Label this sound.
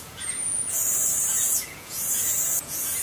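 hiss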